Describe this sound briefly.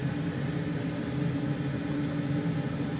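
Steady low rumbling hum from a stovetop pot of chicken and broth at a rolling boil.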